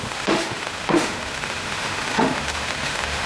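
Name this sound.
rain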